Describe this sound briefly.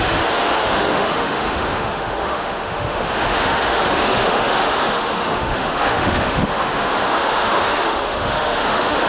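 Small waves breaking and washing up a sandy beach, with gusty wind rumbling on the microphone.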